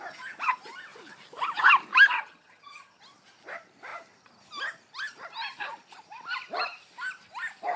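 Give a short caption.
Jack Russell terriers barking and yipping in rapid runs of short barks as they race around.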